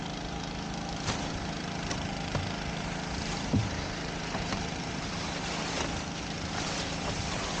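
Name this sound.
boat rigging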